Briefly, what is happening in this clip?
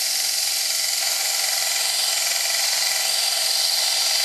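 Stationary belt sander running, with the ends of a thin steel rod held against the belt to grind them thinner: a continuous grinding hiss with a high whine.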